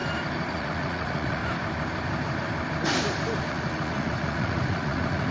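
Heavy diesel engines idling steadily, with a short sharp hiss of compressed air from the truck's air brakes about three seconds in.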